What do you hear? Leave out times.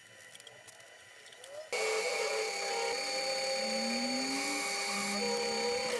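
Workshop handling of a steel frame: light clicks and taps over a faint steady whine.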